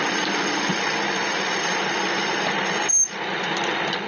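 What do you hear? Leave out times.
Metal lathe running in two spells.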